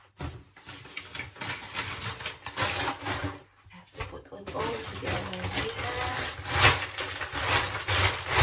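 Crinkling and rustling of a bag being handled, in many short crackles with a brief lull near the middle and the loudest crackle about six and a half seconds in.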